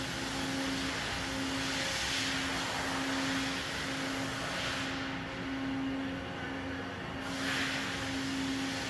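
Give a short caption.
Doosan DCM 2740 CNC bridge mill running under power.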